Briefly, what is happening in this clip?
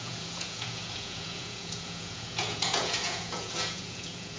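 Potato chips deep-frying in a saucepan of hot oil with a steady sizzle.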